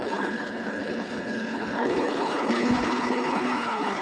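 Blendtec jar blender's motor running loud, churning a thick mix of raw chicken liver and vegetable pulp. Its sound changes about halfway through, and near the end its pitch falls as it winds down.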